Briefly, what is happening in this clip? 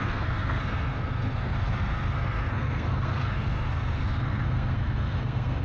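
Freight train rolling across a steel girder viaduct.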